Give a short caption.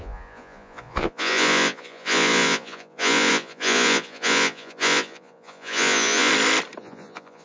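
Electric sewing machine stitching a rolled hem in short stop-start runs.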